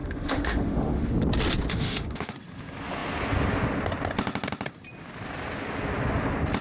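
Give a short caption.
Vehicle-mounted machine gun firing short bursts of automatic fire, about four bursts of rapid shots, with the armoured vehicle's engine and driving noise swelling in the pauses between them.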